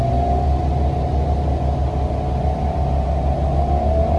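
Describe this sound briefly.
Cabin sound of a NABI 42-BRT transit bus under way.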